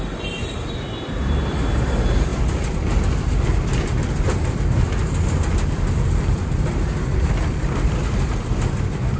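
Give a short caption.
Street traffic noise.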